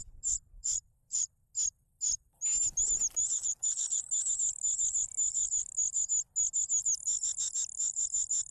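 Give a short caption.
Cuckoo chick begging.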